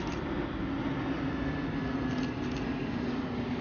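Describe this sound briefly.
Jet airliner engines running as an aircraft passes at the airport, a steady loud rumble and hiss with a few engine tones drifting slowly in pitch.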